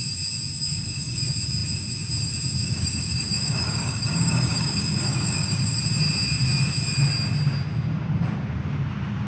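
Altar bells rung continuously at the elevation of the chalice after the consecration: a steady high ringing that stops about seven and a half seconds in, over a low rumble.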